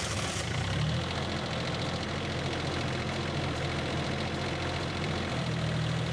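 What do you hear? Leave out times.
KIOTI CS Series compact tractor's diesel engine starting up.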